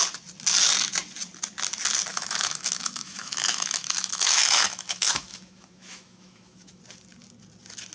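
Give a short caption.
Velcro hook-and-loop straps on Woof Wear horse boots being ripped open again and again.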